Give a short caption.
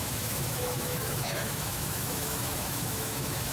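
Morning glory (water spinach) stir-frying in a hot wok: a steady sizzle, with the metal ladle clanking and scraping against the wok now and then as the greens are tossed.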